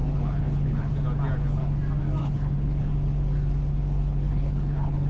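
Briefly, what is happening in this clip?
Steady low hum of a BTS Skytrain car standing at a station, heard from inside the car.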